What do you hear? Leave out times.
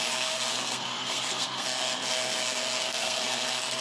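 Electric motor spinning an abrasive disc, with a steady hum under the scratchy rasp of a carved wooden figure being sanded against the disc. The rasp comes and goes as the wood is pressed on and moved about.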